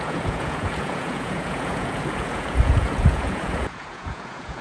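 Shallow, rocky river running over stones: a steady rushing hiss of water that drops quieter about four seconds in. A couple of low thumps come near three seconds.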